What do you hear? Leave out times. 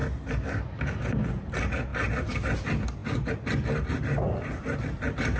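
Coping saw cutting waste out of a dovetail socket in timber.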